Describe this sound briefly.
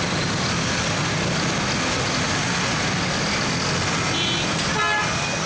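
Dense, jammed road traffic.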